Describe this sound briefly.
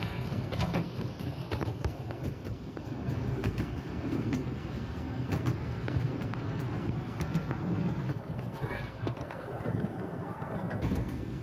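Miniature railway train running along the track, heard from a passenger car: a steady rumble of wheels on rail with frequent irregular clicks and knocks.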